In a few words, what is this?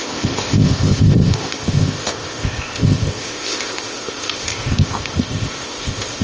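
wind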